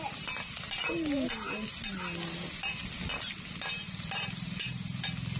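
Sliced lemongrass, shallots and chilies sizzling as they hit hot oil in a metal wok, with a metal spatula scraping and clinking against the wok about twice a second as they are stir-fried.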